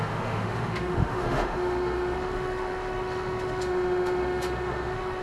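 Ursus C-392 tractor's diesel engine running steadily under ploughing load, heard from inside the cab, with a steady tone over the engine noise. A single knock about a second in.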